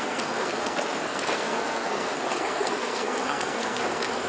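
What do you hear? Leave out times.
Shallow, rocky stream running steadily, with light splashing as clothes are washed and rinsed by hand in the water.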